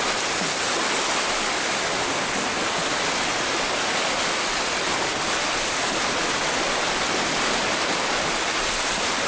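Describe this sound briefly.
Ocean waves washing onto rocks: a continuous hiss of surf that swells now and then as a bigger wave breaks.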